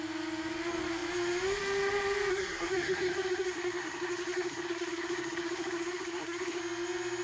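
Brushless motors and three-blade 6-inch propellers of a small tricopter in flight, a steady whine heard from its onboard camera; the pitch rises a little about one and a half seconds in, then settles back.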